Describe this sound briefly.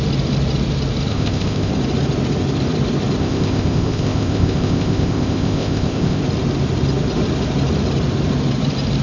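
Helicopter in cruising flight, heard from inside the cabin: a steady, unchanging drone of engine and rotor with a strong low hum under a constant rush of noise.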